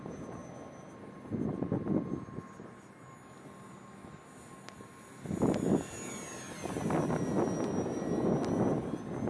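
Electric motor and propeller of a 1600 mm foam radio-controlled P-51D model in flight: a thin high whine whose pitch rises and then drops. Wind gusts rumble on the microphone about one and a half seconds in, about five and a half seconds in, and toward the end.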